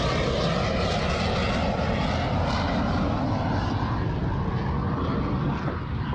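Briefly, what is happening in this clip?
Missiles launching from a warship's deck in succession. Each launch starts with a sudden blast and becomes a long, loud rocket roar with a sweeping whoosh as the missile climbs away.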